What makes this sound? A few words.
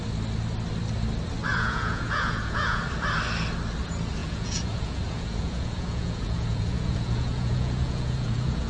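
crow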